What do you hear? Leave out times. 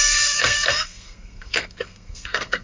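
Pen-style electric screwdriver running in two short bursts, undoing the screws of a laptop's hard-drive bay cover.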